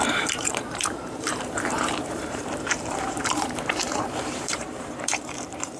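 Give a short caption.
Close-miked chewing and biting of boiled frog and lettuce: wet mouth sounds with many sharp, irregular clicks and crunches.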